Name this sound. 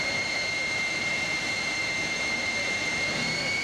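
jet engine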